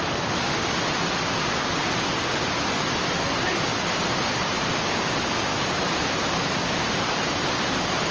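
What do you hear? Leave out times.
Steady, even rush of a waterfall pouring in several strands over a rock ledge into a pool.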